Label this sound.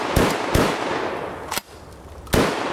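shotgun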